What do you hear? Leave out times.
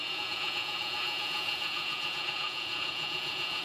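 2x72 belt grinder running a coarse Scotch-Brite surface conditioning belt, with a steel knife blade held against it. It makes a steady grinding hiss with a high-pitched whine.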